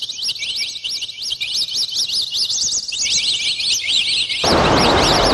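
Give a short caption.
Birds chirping in quick repeated high calls.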